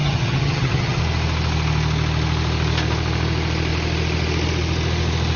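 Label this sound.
tractor engine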